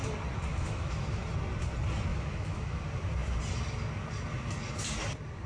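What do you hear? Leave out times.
MAN NL323F diesel city bus under way, heard from inside the cabin at the front: steady low engine and road rumble with frequent rattles and knocks.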